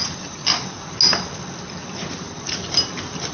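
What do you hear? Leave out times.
A few faint, sharp clicks and taps of utensils against dishes.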